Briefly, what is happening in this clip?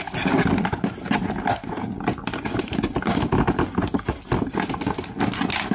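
Hands untwisting white twist ties that hold a small black plastic piece to a cardboard backing: irregular clicks, scrapes and rustles of cardboard and plastic.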